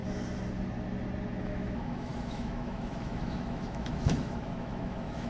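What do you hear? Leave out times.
A steady low hum in the room.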